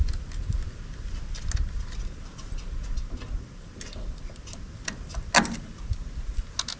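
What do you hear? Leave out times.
Scattered light clicks and taps of electrical wires and terminal fittings being handled while leads are refitted to a tractor's starter solenoid.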